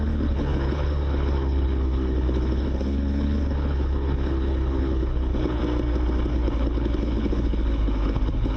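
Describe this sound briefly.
Dirt bike engine running as the bike rides slowly along a wet, muddy trail.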